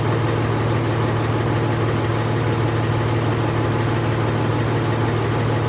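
Truck engine idling, a steady low hum that stays even throughout.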